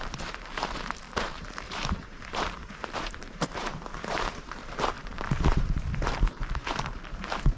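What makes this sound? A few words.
footsteps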